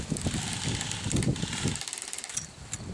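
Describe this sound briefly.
Airsoft electric rifles firing rapid full-auto bursts: a fast mechanical clatter of clicks from the gearbox. The bursts come in two runs.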